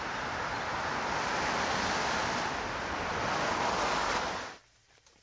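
Outdoor city street ambience: a steady rush of traffic noise that builds slightly, then cuts off abruptly near the end.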